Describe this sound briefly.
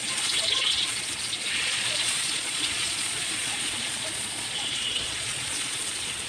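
Omelette frying in hot oil in a steel wok-style pan on a gas stove, sizzling steadily.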